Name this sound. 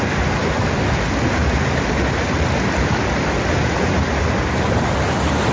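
river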